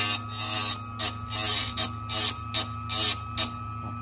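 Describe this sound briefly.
Electric drill-bit, knife and scissor sharpener's motor running with a steady whine and hum, while a drill bit held in its guide grinds against the wheel in repeated short scraping bursts as it is twisted.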